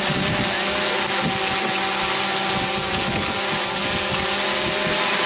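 A motor running at a steady speed, cutting in sharply just after the start, with wind noise on the microphone.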